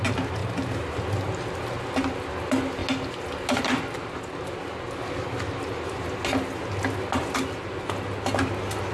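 Wooden spatula stirring and scraping a milky potato halwa around a non-stick kadai, with a handful of short knocks and scrapes against the pan over a steady low hum.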